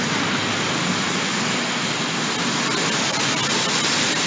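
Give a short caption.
Freight train of double-deck car-carrier wagons running past behind an FS E.652 electric locomotive: a steady, loud rush of wheels on rail and moving air, with a few faint clicks.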